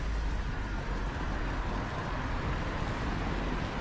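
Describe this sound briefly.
Street traffic with a low rumble throughout.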